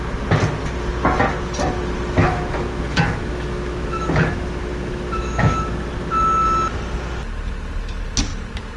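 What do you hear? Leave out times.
Heavy steel quick-attach plate on a skid-steer snow blade being shifted and worked on, giving a run of sharp metal clanks and knocks, some ringing briefly.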